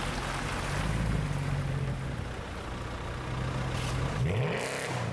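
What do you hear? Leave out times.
Mercedes-Benz C63 AMG's V8 engine revving in a few short rises and falls as it pulls away, over steady city traffic noise.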